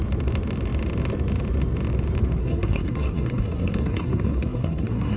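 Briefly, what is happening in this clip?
Steady low rumble of a vehicle driving along a road, continuous throughout.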